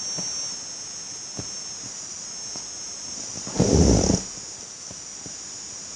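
A hand stroking a sleeping cat's fur right by the microphone: faint room tone with a steady high whine, and a brief rubbing rumble about three and a half seconds in.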